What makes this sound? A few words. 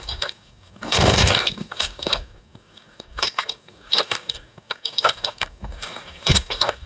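chainsaw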